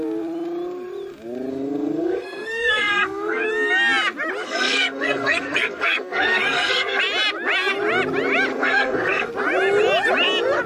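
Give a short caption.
A clan of spotted hyenas calling while mobbing lions at a kill.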